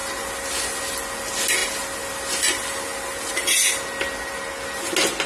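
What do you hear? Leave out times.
A flat metal spatula pressing and pushing a stuffed paratha on an iron tawa, giving a few short, soft scrapes and hisses.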